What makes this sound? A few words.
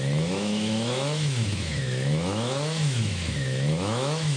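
motorcycle exhaust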